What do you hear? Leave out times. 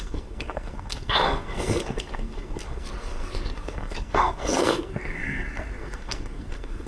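Close-miked mouth sounds of eating braised fatty pork: wet smacking and chewing with many short sticky clicks.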